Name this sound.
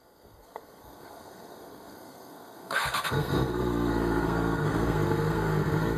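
motorcycle engine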